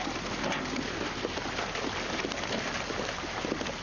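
Water and live fish gushing down a metal fish-stocking chute from a hauling truck's tank and splashing into a lake: a steady rushing, splashing noise.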